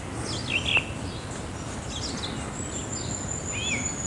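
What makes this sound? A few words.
bird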